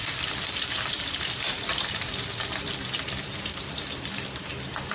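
Chopped garlic, ginger and green chilli sizzling and crackling in hot coconut oil in a non-stick pan, with a spatula stirring them in the first couple of seconds; the sizzle then runs on steadily, easing slightly.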